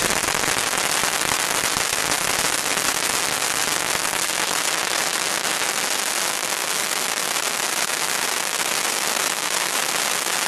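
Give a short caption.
Large Pyroland Queen of Welding fountain firework (cone volcano) going off. It starts with a hissing spray just after ignition.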